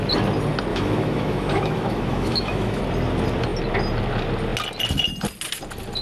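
Turbo diesel engine of a John Deere 540D skidder running steadily while it drags a bundle of logs, with metal clinking and rattling throughout. About four and a half seconds in there is a burst of clattering and the engine note briefly drops before picking up again.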